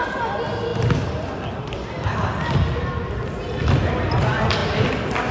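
Futsal ball thudding on a wooden sports-hall floor and being kicked several times during play, amid players' and coaches' shouting voices.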